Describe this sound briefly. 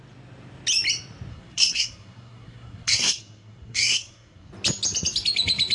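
Lovebird calling.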